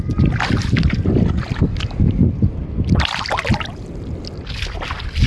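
Wind buffeting the microphone, with shallow water splashing and sloshing in irregular bursts.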